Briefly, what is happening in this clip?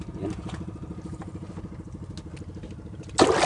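A fishing boat's engine running steadily.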